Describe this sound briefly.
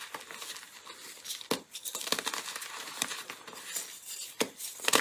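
Gym chalk being crushed by hand: blocks and loose lumps of powdered chalk squeezed and broken between the fingers, giving an irregular dry crunching with many small crackles and sharp snaps.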